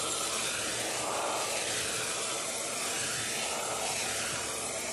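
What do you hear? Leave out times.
Vacuum cleaner running steadily, sucking up aluminium machining chips through a crevice nozzle.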